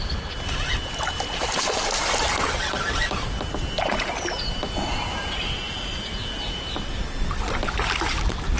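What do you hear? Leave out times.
Wind rumbling on the microphone and water lapping against a kayak hull, with scattered small clicks from rod and reel handling.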